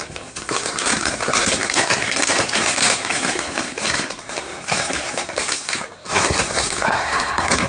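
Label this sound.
packaging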